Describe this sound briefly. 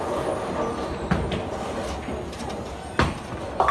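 Bowling alley noise: the steady rumble of balls rolling down the wooden lanes, with sharp knocks of balls and pins.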